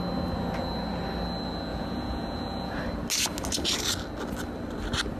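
Compaq Deskpro 286 running as it tries to boot from its hard drive: a steady hum with a faint high whine. A quick cluster of clicks and rustles comes about three seconds in, with one more click near the end.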